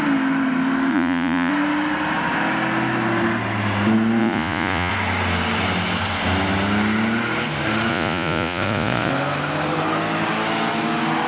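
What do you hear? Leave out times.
Rally car engines revving hard and dropping back again and again as the cars accelerate, shift gear and brake through the corners, with several cars passing in turn.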